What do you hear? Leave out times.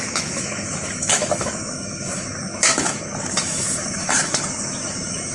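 Metal spoon clinking and scraping against an aluminium pot while stirring pasta: irregular sharp clinks, a few much louder than the rest.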